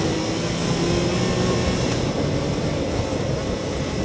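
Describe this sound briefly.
Yamaha YXZ1000R side-by-side's three-cylinder engine pulling as the machine speeds up along a dirt trail, its note climbing in steps, over a steady hiss of tyres and wind.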